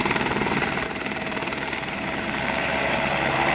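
Light helicopter's rotor chopping in a rapid, even beat as it flies low past, growing louder over the last couple of seconds.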